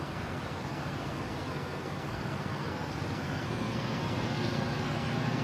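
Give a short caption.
Diesel engines of approaching Florida East Coast Railway freight locomotives, under power, a steady low drone growing steadily louder as the train nears.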